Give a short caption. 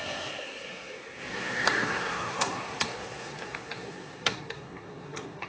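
Table saw motor started, running steadily as the blade cuts an angled crosscut through a strip of wood fed on the miter gauge.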